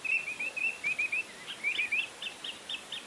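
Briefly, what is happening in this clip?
Small songbirds singing: quick runs of short high chirps.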